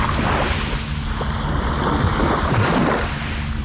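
Small waves breaking and washing up on a sandy beach, with one louder wash about three seconds in.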